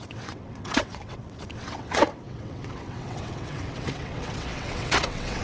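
Pickup truck tyres rolling slowly over wet, gravelly mud, crunching, with a few sharp clanks and a low engine hum that builds toward the end.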